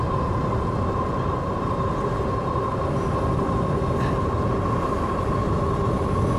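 Philodo H8 all-wheel-drive e-bike under way on asphalt: a steady high motor whine over a rushing wind and road noise.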